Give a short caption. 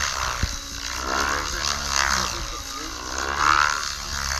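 Radio-controlled 3D helicopter flying aerobatics.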